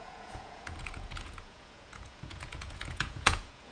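Typing on a computer keyboard to enter login credentials: irregular runs of keystroke clicks, with one louder click near the end.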